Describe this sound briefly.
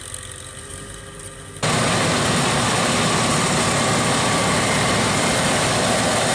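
Farm machinery engines in three successive cuts: a loud engine running with a strong low hum.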